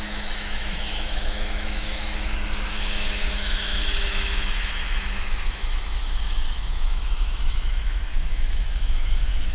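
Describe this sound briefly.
Boeing 787-9 airliner's jet engines on final approach: a steady rumble with a hiss that swells and eases, slowly growing louder as the plane comes closer.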